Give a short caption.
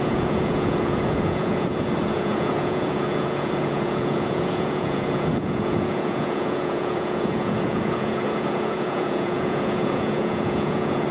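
DB Class V100/212 diesel locomotive running steadily.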